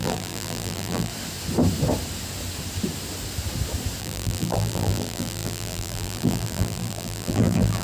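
Footsteps on a wooden boardwalk: scattered dull knocks of feet on the planks, a few seconds apart and irregular, over a steady hiss.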